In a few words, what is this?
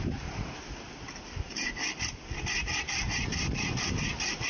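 rasping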